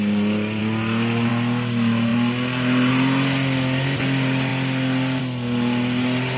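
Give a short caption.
Toyota Land Cruiser's 4.5-litre petrol straight-six engine pulling under load as the four-wheel drive climbs a steep slope. The engine note is steady, dipping and rising slightly with the throttle, and creeps gradually higher through the climb.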